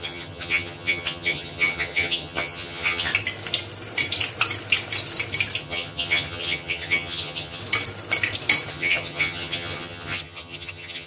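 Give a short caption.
Breaded chicken drumsticks deep-frying in hot oil, a dense crackling sizzle.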